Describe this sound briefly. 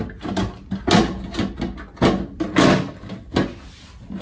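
Hard plastic parts of a Ferplast Favola hamster cage knocking and clattering as they are handled and set in place on the cage base: a series of knocks.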